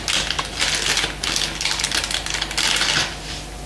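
Plastic and cardboard packaging handled close to the microphone: irregular rustling and crinkling with small clicks as the next toy figure is unpacked.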